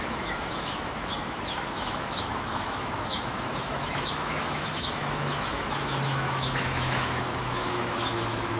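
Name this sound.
sparrow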